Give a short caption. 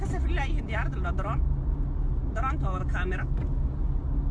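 A woman talking in bursts over the steady low rumble of a car, heard from inside the cabin.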